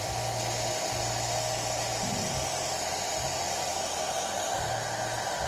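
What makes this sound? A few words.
hair dryer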